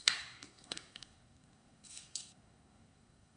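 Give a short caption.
Hands handling small cases and plastic containers and tipping beads and glitter onto slime in a glass dish: a string of separate rustles, clicks and rattles.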